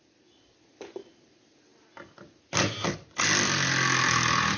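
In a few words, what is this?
power drill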